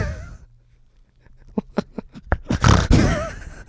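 Men laughing into microphones: a short laugh, a near-quiet pause of about a second, then a run of short, stuttering breaths building into a louder laugh near the three-second mark.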